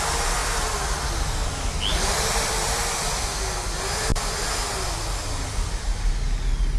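Huspanda HRD 1301 750 W corded electric drill running free with no bit in the chuck, its motor at full speed. It eases off and spins up again with a short rising whine about two seconds in, slows over the next few seconds, then spins up once more near the end. A single sharp click comes about four and a half seconds in.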